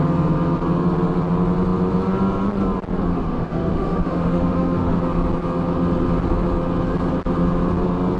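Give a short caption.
Ski-Doo MXZ 600 E-TEC snowmobile's two-stroke twin engine running steadily under way, its pitch dipping briefly a few times.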